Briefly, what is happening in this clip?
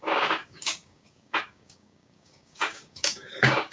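Short, irregular crinkling and tearing of packaging: a basketball-card blaster box and its wrappers being torn open by hand, in several scratchy bursts.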